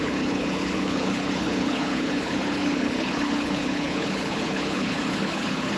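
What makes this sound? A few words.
sawmill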